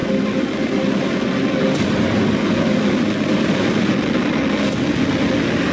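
SpaceX Starship's Raptor rocket engines firing during the landing burn: a steady, loud, low rumble with no clear pitch.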